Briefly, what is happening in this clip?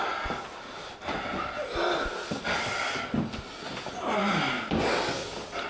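A man panting and gasping heavily for breath.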